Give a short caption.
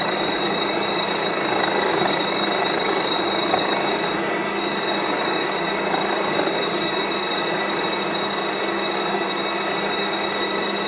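Steady hiss with a thin, high-pitched whine and a faint hum under it, unchanging throughout: the background noise of an old film soundtrack, with no blast or other event heard.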